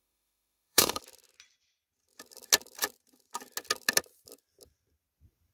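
A single shot from a .22 rimfire rifle firing subsonic rounds about a second in, followed from about two to five seconds in by a series of small metallic clicks and clacks as the action is worked to chamber the next round.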